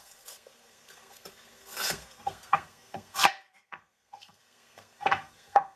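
Kitchen knife slicing an onion into julienne strips on a wooden cutting board: irregular cuts and scraping strokes, then several quick knocks of the blade on the board near the end.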